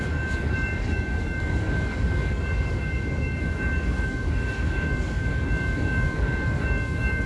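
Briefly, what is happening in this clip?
Freight cars of a CN train, tank cars and covered hoppers, rolling past with a steady low rumble of wheels on rail and steady high ringing tones over it. In the latter part a railroad crossing bell dings rapidly and evenly.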